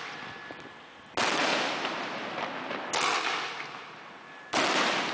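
Aerial fireworks going off: three sharp bangs about a second and a half apart, each followed by a fading hiss.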